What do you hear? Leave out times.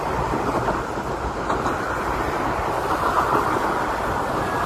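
Steady rumble of city trains and road traffic, even and unbroken with no single standout event.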